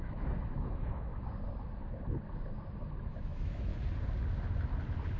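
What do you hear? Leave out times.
Loud, steady deep rumble with a hiss above it: the slowed-down sound of an RPG-7 rocket launch blast.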